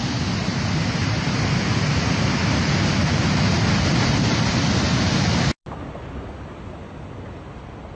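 Floodwater in a swollen, muddy mountain torrent rushing loudly and steadily, with heavy low rumble. It cuts off abruptly about five and a half seconds in and gives way to a quieter, more distant rushing of water.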